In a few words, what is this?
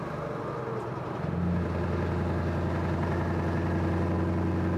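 truck engine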